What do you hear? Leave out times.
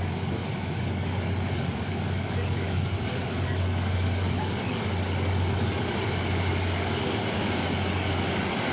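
Mugunghwa-ho passenger train rolling along the platform.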